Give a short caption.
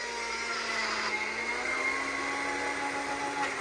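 Personal bullet-style blender running steadily as it purées fresh thyme, hot pepper, onion and tomato into green seasoning.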